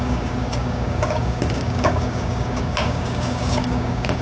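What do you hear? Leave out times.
Light clicks and knocks of metal pipe clamps and wooden blocks being handled and adjusted on a workbench.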